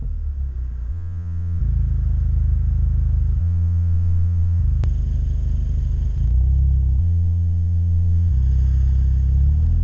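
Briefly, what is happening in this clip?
Volkswagen Golf 7 GTI Clubsport's turbocharged 2.0-litre four-cylinder heard at the tail through a 76 mm Friedrich Motorsport cat-back exhaust with pre-silencer.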